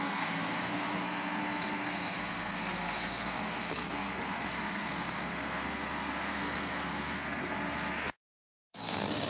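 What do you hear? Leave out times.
Heavy diesel engine of a John Deere four-wheel-drive tractor running steadily.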